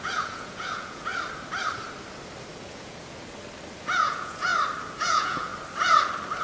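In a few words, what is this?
crow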